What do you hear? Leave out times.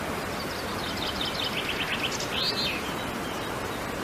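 Birds chirping and trilling over a steady hiss of outdoor ambience.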